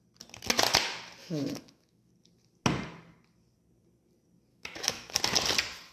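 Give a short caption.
Tarot cards being handled and shuffled: a few sharp slaps and short bursts of rapid papery clicking, separated by quiet gaps.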